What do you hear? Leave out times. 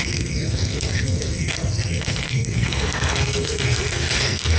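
Small plastic instant-noodle seasoning sachets being torn open and crinkled as they are squeezed out, with soft rustles and scattered small clicks.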